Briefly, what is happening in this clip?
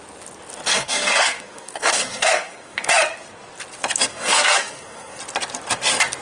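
Kitchen knife cutting boiled goat intestine on a metal plate.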